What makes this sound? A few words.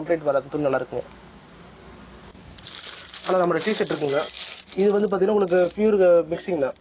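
plastic packaging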